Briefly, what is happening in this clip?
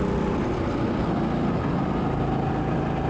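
Single-cylinder four-stroke Honda GX200 engine of a kart running under load, heard close up from on board. Its pitch rises and falls as the kart speeds up on the straights and slows for the corners.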